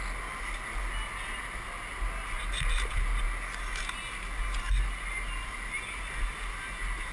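Muffled low rumble with a few knocks and thumps, heard through a helmet-mounted action camera's sealed housing as the rider moves; the loudest, sharpest knock comes about four and a half seconds in.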